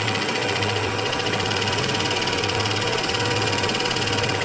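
Voron 2.4 3D printer's fans and motors running during filament loading at the toolhead: a steady low hum with a hiss over it.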